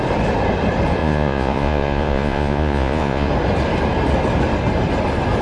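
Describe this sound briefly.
Freight train of open gondola wagons rolling past close by: a steady rumble with the wheels clicking over the rail joints and a faint high steady whine from the wheels.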